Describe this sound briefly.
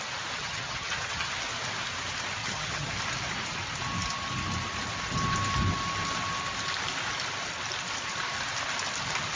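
Steady monsoon rain falling on a flagstone patio and garden plants.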